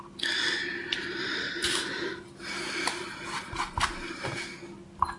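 Cloth rag rustling and rubbing as greasy fingers are wiped clean, in two stretches of soft scrubbing, with a few light clicks of small parts being handled.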